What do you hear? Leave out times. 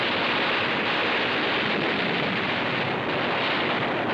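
Loud, steady rushing roar of a wartime film's battle-noise track for landing craft crossing open water under fire, with no distinct bangs standing out.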